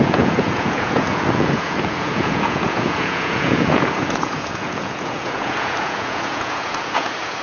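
Wind buffeting the microphone in gusts, strongest in the first half, over the sound of slow city traffic.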